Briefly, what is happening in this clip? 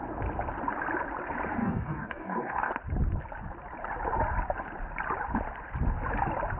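Muffled underwater noise through a camera's waterproof housing: water rushing and bubbling past as a swimmer kicks with fins, with frequent low thumps.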